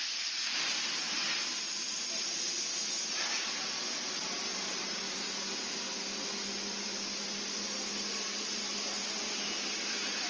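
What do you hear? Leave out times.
CNC plasma cutting torch hissing steadily as it cuts through a steel beam.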